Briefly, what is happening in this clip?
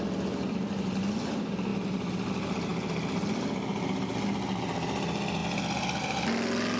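V8 engine of a Ford Ranger mud truck with open headers running loud, revving up and down as the truck drives through the mud pit.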